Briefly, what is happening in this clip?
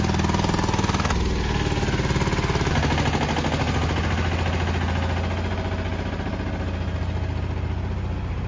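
Small diesel tractor engine running steadily while pulling a sand-loaded trolley, heard in several cut-together clips.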